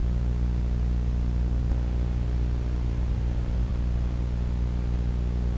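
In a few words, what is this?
hum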